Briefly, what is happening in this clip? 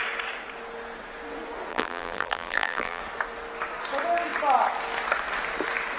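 Table tennis rallies: the ball clicking sharply and repeatedly off paddles and the table. Bursts of applause and short shouts come between points, with a faint steady hum underneath.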